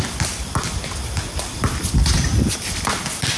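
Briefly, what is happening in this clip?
Basketball dribbled on a hard outdoor court.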